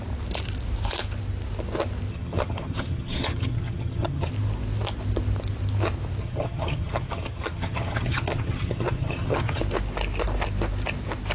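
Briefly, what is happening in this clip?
Close-miked eating: crisp crunching bites and chewing of raw small round eggplant with rice, many sharp crunches scattered throughout, over a steady low hum.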